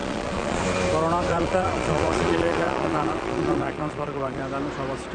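Road traffic passing, a steady motor drone under a haze of road noise, with people talking over it throughout.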